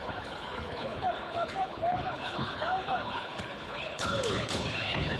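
Spectators shouting at a boxing bout, with a few long drawn-out calls, and sharp thuds of gloved punches landing, clustered near the end.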